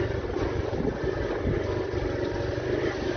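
Motorcycle engine running steadily at riding speed.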